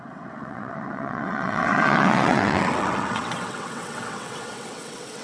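A passing car's road noise, swelling to its loudest about two seconds in and then slowly fading away.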